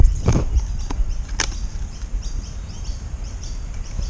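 A few sharp clicks and knocks in the first two seconds, then birds chirping faintly over steady outdoor background noise among trees.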